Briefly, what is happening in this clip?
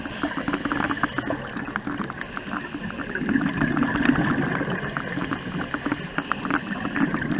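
Underwater sound of a scuba diver breathing through a regulator, heard through the camera housing: slow, repeating swells of breath.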